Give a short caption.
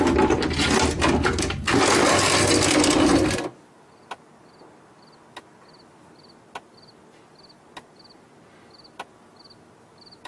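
Clicks, knocks and rustling of something being handled, with two louder scraping rushes.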